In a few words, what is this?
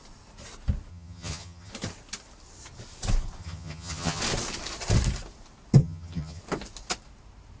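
climbing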